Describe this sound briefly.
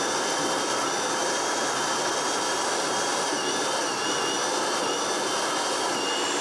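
Electric countertop blender running steadily, pureeing chickpeas with tahini, oil and a little water into hummus, its motor whine wavering slightly as the load shifts.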